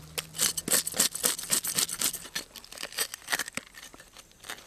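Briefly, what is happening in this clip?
A knife scraping the scales off a whole fish in quick, repeated strokes.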